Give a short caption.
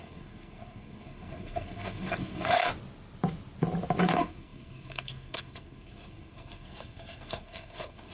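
Several sharp metallic clicks and clinks, spread irregularly with quiet between them, from a hand tool and small bolts as the bolts are undone and taken out of a motorcycle's front sprocket cover.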